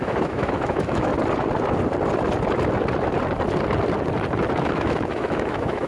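Bass boat under way at speed: its outboard motor running and water rushing against the hull, under heavy wind buffeting the microphone.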